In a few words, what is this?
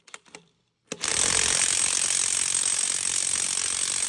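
impact wrench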